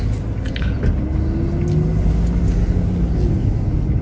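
A car driving slowly, heard from inside the cabin: a steady low rumble of engine and tyres, with a faint hum rising slightly in pitch through the middle and a few light clicks near the start.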